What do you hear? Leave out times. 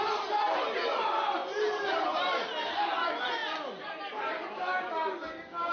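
Crowd of ringside boxing spectators chattering and shouting, many voices overlapping.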